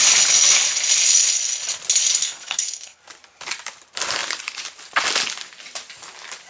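Several hundred plastic LEGO 2x4 bricks pouring out of a padded paper envelope onto a heap of bricks, a dense clatter of plastic on plastic for about three seconds. A few shorter rattles and crinkles follow as the last bricks fall and the envelope is handled.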